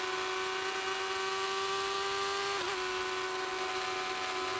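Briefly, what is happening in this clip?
Formula 1000 race car's 1000cc motorcycle engine at high revs, heard from the onboard camera.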